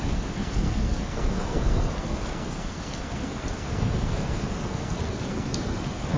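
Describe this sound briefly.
Steady rain falling, with thunder rumbling in the background.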